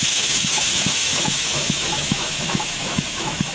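A loud rush of steam hiss that starts suddenly and fades slowly, over a steady low thump repeating about two and a half times a second.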